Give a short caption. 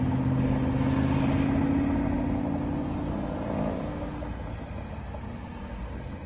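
Motor vehicles idling and running in slow traffic, a steady low engine hum whose pitch shifts now and then.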